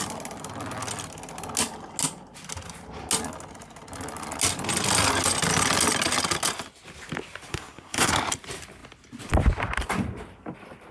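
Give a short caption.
Irregular clicks, knocks and rustling right at the microphone, like handling noise from something rubbing and bumping against it.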